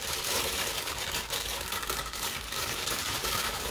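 Clear plastic packaging crinkling and crackling steadily as hands pull it off a new aluminium scooter cylinder, easing off near the end.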